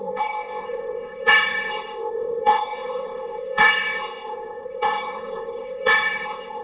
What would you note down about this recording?
The Isières two bells ringed manually in the bell tower.